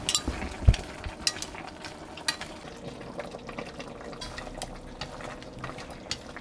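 Spatula stirring a braise in a clay pot to work in a tapioca starch slurry that thickens the sauce. It makes irregular light scrapes and clicks against the pot, with one duller knock about a second in.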